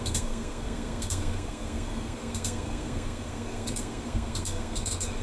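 Computer mouse clicking, about seven short, sharp clicks at uneven intervals, as points of a lasso selection are placed one by one. A faint steady hum runs underneath.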